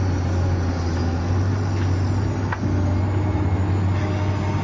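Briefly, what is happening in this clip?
Huina 1580 RC excavator's electric motors and gearboxes whining as the arm and bucket move through dirt, the whine shifting in pitch as the motions change, with a couple of light knocks.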